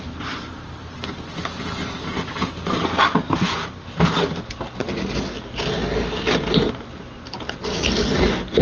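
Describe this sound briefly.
Knife trimming thick vegetable-tanned leather, the blade scraping through it in short strokes, with scattered clicks and knocks as the tools and steel rule are handled.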